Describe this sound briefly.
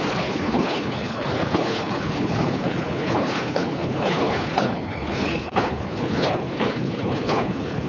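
Passenger train coaches rolling slowly over the steel Pamban rail bridge: wheels clattering on the track with frequent irregular clanks and knocks from the steel span.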